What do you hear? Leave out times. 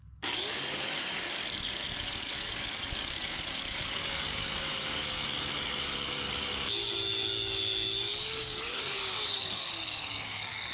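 Corded angle grinder with a cut-off wheel cutting through steel hydraulic cylinder rod. After a few faint handling clicks.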